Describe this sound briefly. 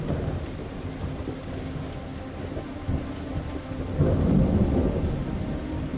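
Thunderstorm.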